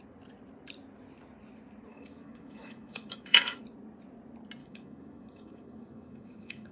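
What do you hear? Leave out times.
Close-miked eating of roasted beef bone marrow: scattered mouth clicks and small eating noises.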